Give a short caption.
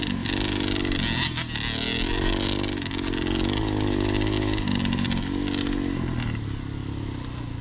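Motocross bike engine running hard on a dirt track, its pitch repeatedly rising and falling with throttle and gear changes, close up as the rider hears it.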